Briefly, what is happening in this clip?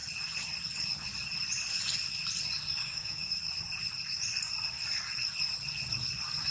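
A steady high-pitched insect chorus of a few unchanging, ringing tones in the forest background.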